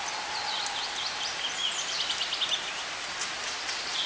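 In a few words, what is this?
songbird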